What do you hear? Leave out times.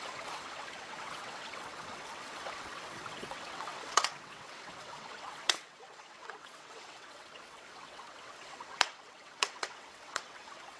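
Small stream running steadily, with about seven short, sharp cracks scattered through.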